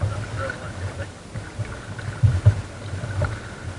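Water slapping and knocking against the hull of a sit-on-top kayak as it moves through small waves, heard as irregular low thuds. The two loudest come about two and a half seconds in.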